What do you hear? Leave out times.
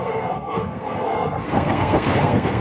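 Passenger train running, heard from inside the moving carriage: a loud, steady rumble of the wheels on the rails.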